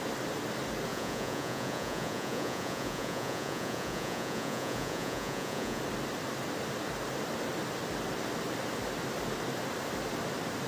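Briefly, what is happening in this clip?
A steady, unchanging rushing hiss, even in level throughout, with no separate knocks or clicks standing out from it.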